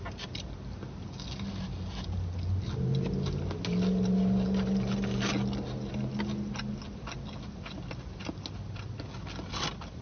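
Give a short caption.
Close-up eating sounds: chewing and biting into fried chicken fingers and crinkle-cut fries, with many small crunches and clicks.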